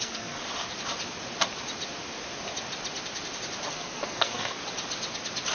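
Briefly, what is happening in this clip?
Scattered light ticks and scratches from a cat pawing and nosing an empty cardboard tissue box, over a steady hiss.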